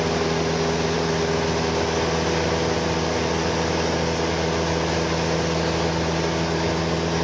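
Light aircraft's piston engine and propeller droning steadily in flight, heard from inside the cabin with rushing airflow noise.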